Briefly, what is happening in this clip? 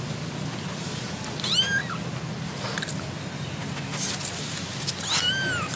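Kitten mewing.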